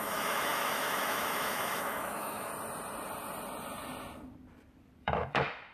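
Butane pencil torch flame hissing steadily while heating a threadlocked screw to loosen the Loctite, then going out about four seconds in. Two sharp knocks follow, the loudest sounds here, as the torch is set down on the wooden bench.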